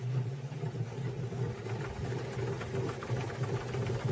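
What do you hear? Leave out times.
Stainless-steel radial honey extractor, motor-driven through its gear head, spinning honeycomb frames with a steady mechanical whir.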